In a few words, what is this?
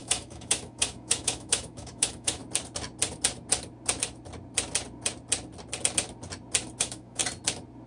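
typewriter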